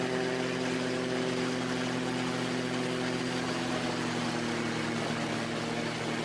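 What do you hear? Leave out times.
Quicksilver ultralight's engine and pusher propeller running steadily in cruise flight, heard from the open seat.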